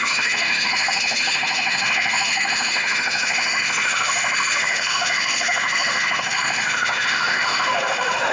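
Tongfeng single-cylinder diesel engine running steadily, driving a 20 kW generator on a home-built genset.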